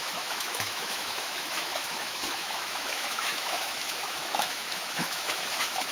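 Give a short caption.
Shallow creek water running and rippling over rocks.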